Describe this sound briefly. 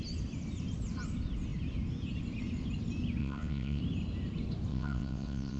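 Birds chirping and calling on and off over a steady low rumble.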